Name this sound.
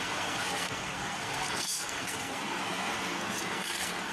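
metal parts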